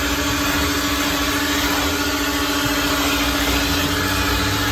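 Coin-operated car wash vacuum running steadily: a constant suction hiss with a steady hum as its hose nozzle works over the car's floor carpet.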